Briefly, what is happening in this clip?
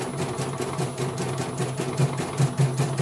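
CNY E900 computerized embroidery machine stitching lettering, a rapid, even run of needle strokes with the hoop stepping under it, on a test run after being repaired from a total failure.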